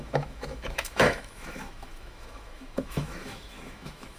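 Scattered knocks and clicks of metal parts as an air cooler motor's rotor is set into its stator housing on a wooden workbench, with one sharp knock about a second in.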